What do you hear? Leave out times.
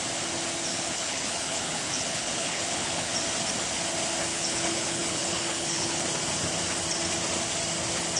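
Multi-station paper gathering (collating) machine running: a steady mechanical whir and hum.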